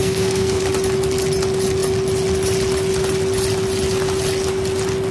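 Numatic Hetty HET 200A vacuum cleaner running with a steady whine, sucking up metal paper clips that clink and rattle as they are drawn up the metal wand.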